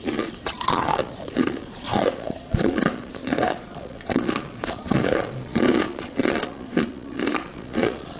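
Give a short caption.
Close-miked biting and chewing of a big, powdery chunk of non-roasted nakumatt edible clay.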